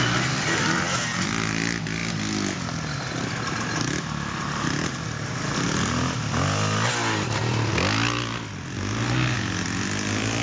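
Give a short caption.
Dirt bike engines revving, their pitch rising and falling over and over as the riders open and close the throttle.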